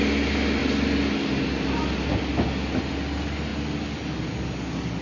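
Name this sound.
vehicle engine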